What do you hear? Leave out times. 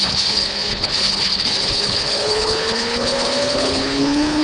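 Track-day vehicle's engine under power on a race circuit, over a steady rush of wind and road noise.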